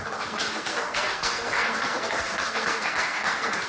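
A small audience clapping: a dense, irregular patter of hand claps.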